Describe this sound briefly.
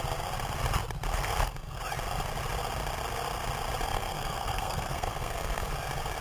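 Radio-controlled drift car heard from a camera mounted on its chassis: the motor and drivetrain whine, rising and falling in pitch with the throttle, over a steady rumble of chassis vibration and tyres on the floor.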